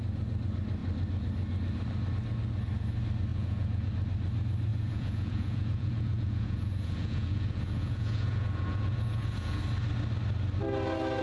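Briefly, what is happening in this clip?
Grade-crossing warning bell ringing steadily over a constant low rumble.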